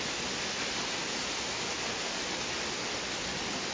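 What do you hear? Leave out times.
Heavy thunderstorm rain pouring down as a steady, dense hiss.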